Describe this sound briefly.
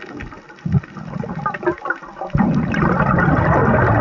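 Scuba diver breathing through an open-circuit regulator underwater.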